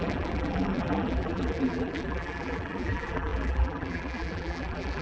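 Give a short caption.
Machinery running steadily in an engine machine shop: an even low hum and rumble of motors.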